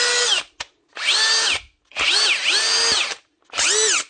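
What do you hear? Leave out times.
Hikoki DV18DBXL brushless cordless drill run in about ten short bursts.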